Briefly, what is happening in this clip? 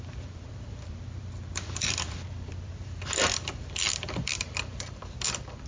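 Socket ratchet clicking as bolts on a small mini-bike engine's cylinder head are worked loose, with scattered metallic clicks and clinks of tools.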